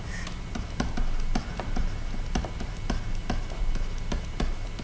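Stylus writing on a tablet screen: a run of light, irregular clicks, about two or three a second.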